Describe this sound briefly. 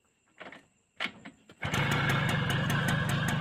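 TVS XL Super's two-stroke engine being started: a few separate knocks.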